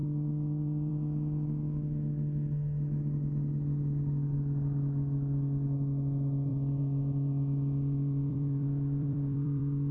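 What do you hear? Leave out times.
2004 Honda CBR1000RR Fireblade's inline-four running through a Jardine titanium exhaust at a steady cruise.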